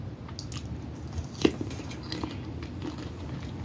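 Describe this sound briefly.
Close-up biting and chewing of raw cucumber spears, a run of short sharp mouth clicks and crunches.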